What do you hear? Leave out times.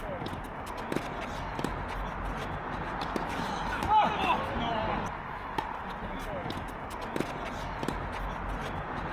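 Tennis ball struck with rackets.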